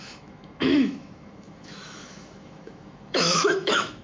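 A woman clearing her throat and coughing: a short throat sound about a second in, then a louder double cough near the end.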